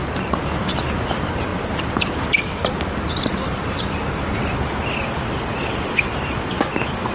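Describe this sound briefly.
Tennis balls being struck by rackets and bouncing on an outdoor hard court.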